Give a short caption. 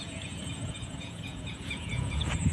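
Outdoor ambience.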